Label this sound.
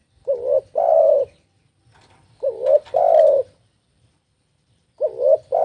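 dove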